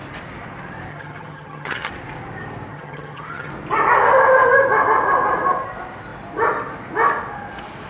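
A dog calling: one long, drawn-out call about three and a half seconds in, then short barks about half a second to a second apart near the end.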